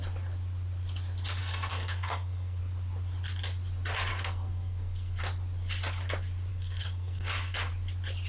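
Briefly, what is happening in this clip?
Thin Bible pages being leafed through and turned by hand: a scattered series of short paper rustles and crinkles, over a steady low hum.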